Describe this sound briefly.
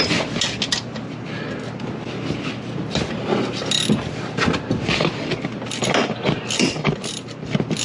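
Socket ratchet wrench clicking in short irregular runs as the bolts of an ATV's oil-filter cover are loosened.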